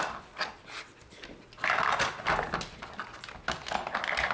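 Hard plastic clicking and rattling of a Brick dog puzzle board as a terrier noses and mouths the bone-shaped blockers and sliding bricks. A few sharp clicks, with a busier clatter about two seconds in and again near the end.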